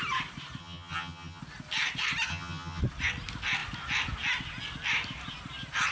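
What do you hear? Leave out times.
Dogs barking and yipping in play, about a dozen short barks at irregular intervals.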